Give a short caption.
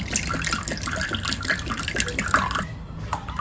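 Clear liquid poured in a thin stream from a bottle into a small ceramic bowl, trickling and splashing.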